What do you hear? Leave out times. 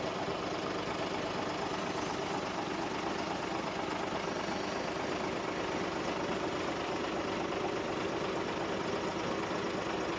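Narrow-gauge diesel locomotive's engine idling steadily at close range, an even, unchanging drone.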